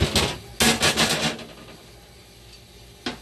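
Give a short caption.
Casing panels of a dialysis machine being handled.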